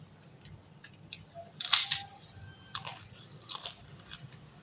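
A crispy cracker crunching, loudest about two seconds in, followed by several smaller crunches.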